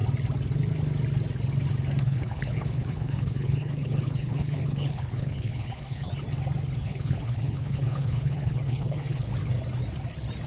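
Muddy irrigation-canal water rushing past the bank in a steady, even rush.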